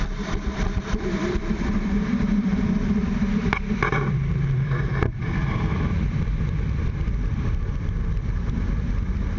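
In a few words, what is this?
outboard motor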